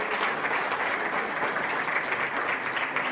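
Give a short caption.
Applause: a group of people clapping steadily.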